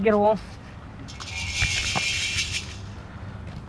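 Whole dry spices (black peppercorns, fennel and cumin seeds, dried red chillies) poured from a plate into an empty iron kadai. They scatter hissing and clicking onto the metal for about a second and a half, starting a little over a second in.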